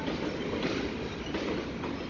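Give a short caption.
R160 subway train pulling out of an elevated station and running along the elevated track.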